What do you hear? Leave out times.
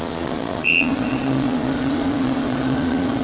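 Steady low hum of the ferry Naminoue's machinery while she docks.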